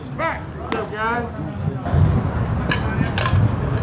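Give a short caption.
Baseball game sounds.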